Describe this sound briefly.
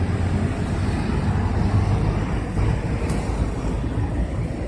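Street traffic: a steady low rumble of buses and cars on the road.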